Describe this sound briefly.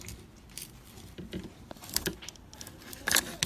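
Scattered plastic clicks and knocks of a new boot release switch being handled and pushed into its plastic mounting in the tailgate handle trim.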